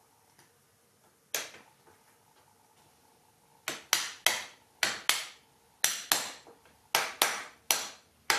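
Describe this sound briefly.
Small hammer striking the dovetailed steel body of an infill plane held in a vise.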